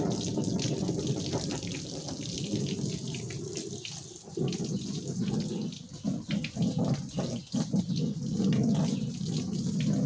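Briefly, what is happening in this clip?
Water from a garden hose spraying and splashing onto a hanging carpet as it is washed. The spray is steady.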